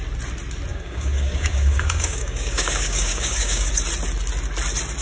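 Gloved hands rubbing and rustling softly as a ball of sticky peanut paste is rolled between the palms, with a couple of faint clicks from the spoon, over a low steady hum.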